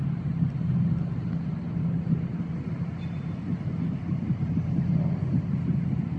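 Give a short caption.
Low, steady rumble of a motor vehicle engine running, its pitch drifting slightly.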